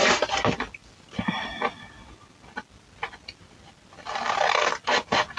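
Scissors snipping through thick card, faint, with a few short rustles of the sheet being handled early on and a quicker run of cuts near the end.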